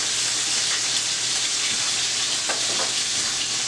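Floured chicken breast pieces frying in hot olive oil in a cast iron skillet over medium-high heat, freshly turned to sear the second side golden brown: a steady, even sizzle.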